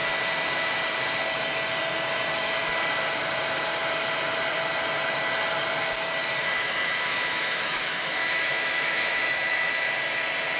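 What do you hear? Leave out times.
Handheld hair dryer running steadily: a loud rush of air with a constant whine. It is heating a vinyl motorcycle sticker to soften the adhesive so the sticker can be peeled off.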